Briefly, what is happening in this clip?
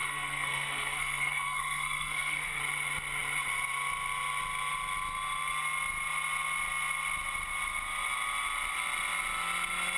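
Sport motorcycle engine running hard around a race track.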